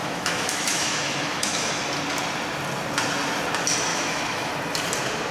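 Sharp clacks of hockey sticks striking the ball and the ice in a boot hockey game, about nine at uneven intervals, over a steady low hum.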